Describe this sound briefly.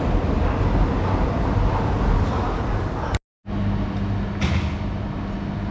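Train station ambience: a dense low rumble with a murmur of people in the concourse.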